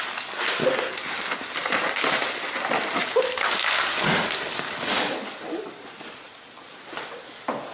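Soapy wash mitt being rubbed by hand over the wet, foam-covered paintwork of a Porsche Cayenne Turbo: irregular wet swishing and scrunching strokes with a few faint squeaks, quieter near the end.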